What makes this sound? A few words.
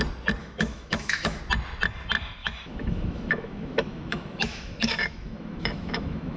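hammer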